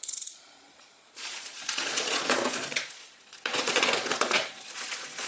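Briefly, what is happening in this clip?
Bubble-wrap plastic packaging being slit with a utility knife and pulled open. A couple of short clicks come first.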